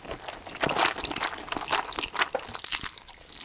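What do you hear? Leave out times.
Close-miked eating sounds: slurping and chewing spicy stir-fried instant noodles.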